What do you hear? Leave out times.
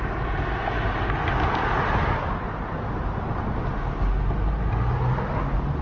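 A moving car's road and wind noise, a steady rumble with a couple of swelling hisses as it rolls along.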